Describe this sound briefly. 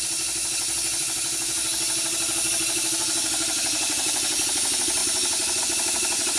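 A 1-inch scale Minnie live-steam traction engine running on the bench, its exhaust beating in a rapid, even chuff over a steady hiss.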